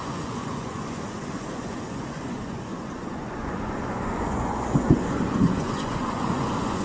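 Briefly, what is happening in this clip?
Cyclone-driven storm waves breaking against a seawall and shore, with strong wind buffeting the microphone.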